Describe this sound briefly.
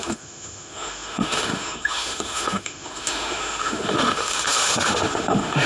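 Wire-mesh fish trap being handled in a small boat: scattered knocks and rattles of its frame and netting, with water sloshing.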